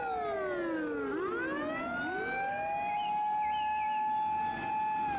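Fire engine siren wailing. Its pitch falls for about two seconds, rises back up and holds high, then starts to fall again near the end.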